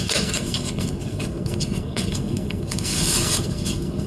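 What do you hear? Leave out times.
Small cardboard makeup-palette box being handled and opened.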